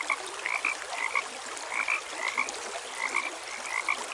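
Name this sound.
frog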